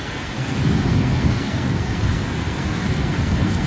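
Low rolling thunder during a rainstorm: a rumble that swells about half a second in and eases near the end, over a steady hiss of rain.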